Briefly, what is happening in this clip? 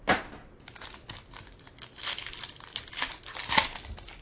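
Foil wrapper of a trading-card pack crinkling and tearing as it is opened by hand, with irregular crackles.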